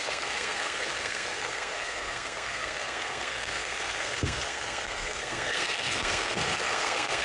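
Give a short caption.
Finely chopped onions frying with a steady sizzle in a stainless steel saucepan, their water cooked off.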